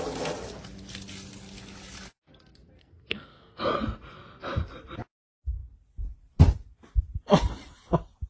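A jet of water spraying against a window pane, a steady hiss that cuts off suddenly about two seconds in. Then a baby's short vocal sounds and gasps, and later several sharp thuds.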